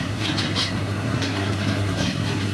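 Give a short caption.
Heavy road-construction machinery at work.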